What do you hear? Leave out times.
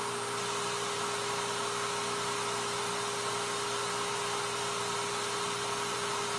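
Royal upright vacuum cleaner, a rebadged Hoover Tempo, running at full power with its nozzle sealed on an airflow test box, a steady whine with a strong hum.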